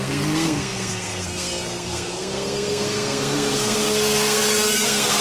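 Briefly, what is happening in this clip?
Several UTV engines revving up and down at once, their pitches rising and falling past each other.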